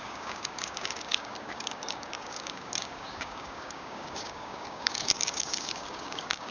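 Irregular light clicks and rustles from two leashed French bulldogs walking on asphalt among fallen leaves, with a denser flurry of clicks about five seconds in.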